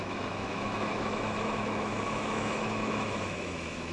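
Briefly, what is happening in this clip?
Personal watercraft engine running at high throttle to pump water up the hose to a flyboard, with the steady rush of water spraying from the board's jets.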